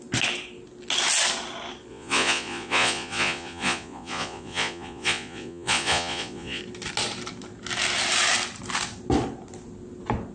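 Hand pepper grinder being twisted over a bowl, grinding peppercorns: a string of short dry crunching clicks, with two longer stretches of gritty grinding noise.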